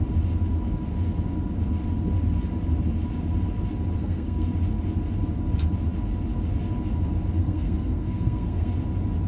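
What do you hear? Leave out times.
Steady running noise of a passenger train at speed, heard from the driver's cab: a low rumble of wheels on rail with a faint steady whine held above it.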